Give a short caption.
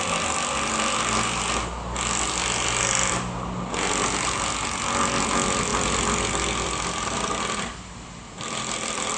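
Power drill driving screws into a wooden greenhouse frame post.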